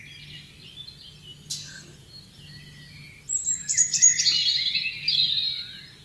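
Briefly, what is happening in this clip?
Birds singing.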